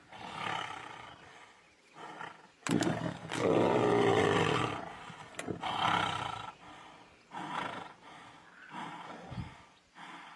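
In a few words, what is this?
tiger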